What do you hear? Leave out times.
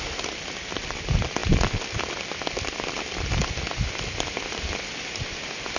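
Steady rain falling on a surface, an even hiss with many close drops ticking.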